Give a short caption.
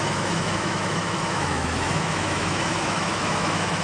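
Cummins 5.9-litre six-cylinder diesel engine of a Champion 710A motor grader running steadily, its engine speed rising and falling a few times.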